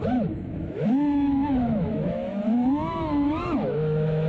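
ImpulseRC Apex FPV quadcopter's brushless motors and propellers whining, heard from the onboard GoPro, the pitch rising and falling with the throttle. The whine drops away briefly at the start as the throttle is cut, surges back about a second in, and climbs and falls again near the end.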